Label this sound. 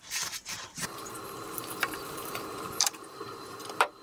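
handling noise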